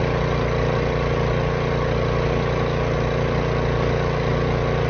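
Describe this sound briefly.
Kohler engine on a Mi-T-M pressure washer running at high speed with the pressure set to maximum, working under the load of the pump while spraying, its governor opening the throttle wide.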